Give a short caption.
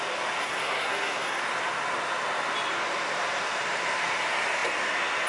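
Boeing 737-800's CFM56-7B jet engines running at taxi power: a steady rushing hiss that grows gradually louder as the airliner taxis closer.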